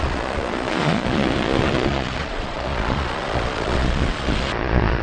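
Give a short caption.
Sea waves breaking and surging against rocks, with wind buffeting the microphone.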